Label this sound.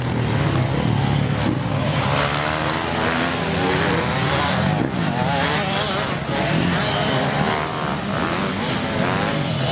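dirt bike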